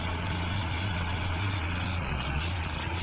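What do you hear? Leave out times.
Diesel engine of a dump truck running steadily while its hydraulic hoist tips the loaded bed to dump sand.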